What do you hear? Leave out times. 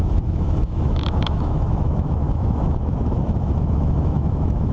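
Steady wind rush on the microphone over the low, even drone of a vehicle driving along at speed.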